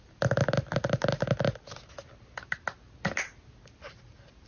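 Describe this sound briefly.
Fingernails tapping and scratching on a plastic toner bottle and its white plastic cap: quick, irregular light clicks throughout.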